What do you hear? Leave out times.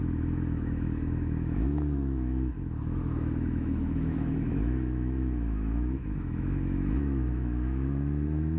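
2019 Yamaha R6's inline-four engine pulling the bike along, its revs rising and falling with the throttle several times.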